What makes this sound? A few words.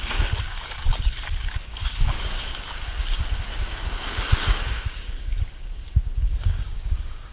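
waves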